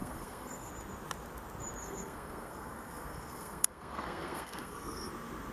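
Trenitalia ETR 425 'Jazz' electric train approaching around a curve, faint at first, with a thin wheel squeal growing from about halfway on. Before it, a few short high chirps, and a single sharp click a little before halfway.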